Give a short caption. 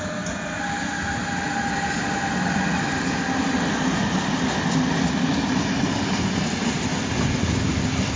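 A Renfe class 253 electric locomotive hauls a long train of empty container flat wagons past at close range.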